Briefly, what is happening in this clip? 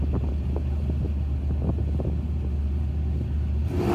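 Mitsubishi 3000GT drag car launching and running down the strip, its engine pitch climbing and breaking as it shifts up through the gears.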